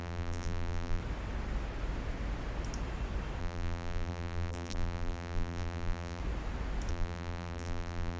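Computer mouse buttons clicking, about six faint single clicks a second or two apart, over a faint steady room hiss.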